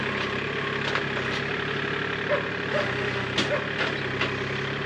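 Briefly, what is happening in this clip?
Kubota compact tractor's diesel engine running while it moves a log on its front loader.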